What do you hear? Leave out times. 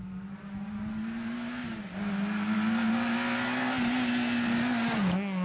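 Renault Mégane rally car engine approaching hard under load, growing louder and climbing in pitch.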